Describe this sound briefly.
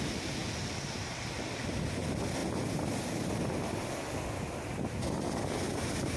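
Rough sea waves breaking against shoreline rocks.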